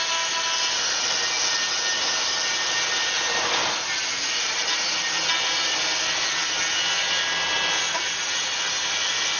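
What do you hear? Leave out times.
Spindle of a 5-axis CNC router running with its bit cutting into wood: a steady cutting noise with a high whine.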